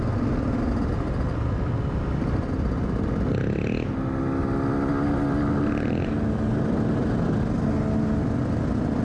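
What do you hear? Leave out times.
KTM EXC 150 two-stroke enduro motorcycle engine running under way, heard from on board the bike. It holds a steady note most of the time.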